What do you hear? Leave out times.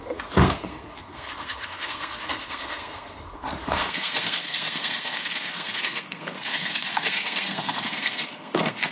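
Sponge scrubbing leather cleaner over a leather axe-head sheath.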